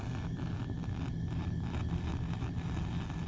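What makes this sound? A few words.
Bunsen burner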